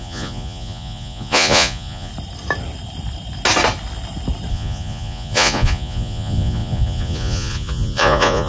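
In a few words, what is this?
camp gear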